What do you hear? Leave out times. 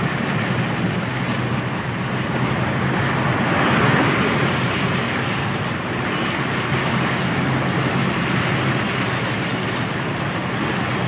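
Steady rushing of floodwater flowing through flooded streets, mixed with rain and wind on the microphone, with a low steady hum underneath.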